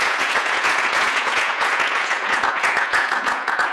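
Audience applauding, steady and loud, easing off at the very end.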